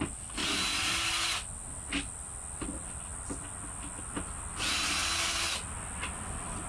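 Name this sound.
drill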